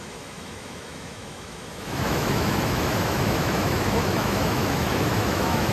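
Waterfall: the whitewater cascade of the Raquette River's upper falls rushing steadily, turning sharply louder about two seconds in.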